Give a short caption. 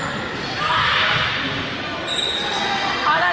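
Several voices chattering in a large, echoing gym hall, with repeated thuds of balls bouncing on the floor.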